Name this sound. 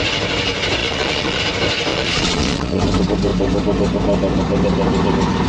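truck engine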